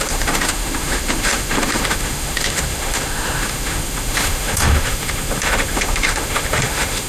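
A screwdriver working a front grille screw loose, making scattered faint clicks and ticks with one sharper click about four and a half seconds in.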